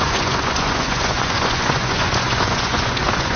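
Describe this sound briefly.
Steady rain falling on a wet paved road and on an umbrella held overhead: an even, unbroken hiss of many fine drops.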